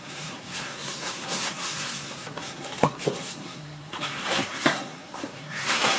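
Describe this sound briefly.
Handling noise from a DJI Goggles headset being turned over and rubbed in the hands: soft rustling and rubbing swishes.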